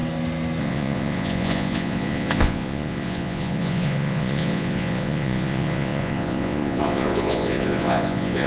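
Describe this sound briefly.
Steady, loud hum of glassblowing studio furnace and glory-hole blowers running.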